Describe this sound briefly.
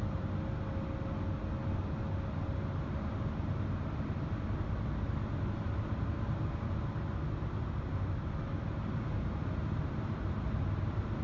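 Inside the cabin of a 2014 Renault Kangoo 1.5 dCi four-cylinder turbodiesel van at around 130–160 km/h: a steady, loud mix of engine drone and wind and road noise, heaviest in the low end.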